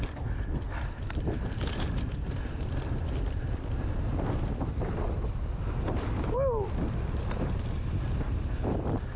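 Wind buffeting the camera microphone on a mountain bike descending a dirt trail at speed, with a steady low rumble and the constant clatter and rattle of the bike over rough ground. A brief squeak rises and falls about six and a half seconds in.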